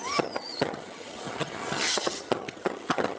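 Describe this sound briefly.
Fireworks going off on all sides: many sharp, irregular firecracker bangs over the steady hiss of a ground fountain spraying sparks.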